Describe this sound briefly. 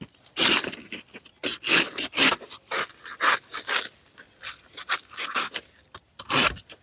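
Banana plant stalks and leaves being chopped and torn apart with a hand blade: repeated irregular crunching and tearing strokes in clusters, with leaf rustling.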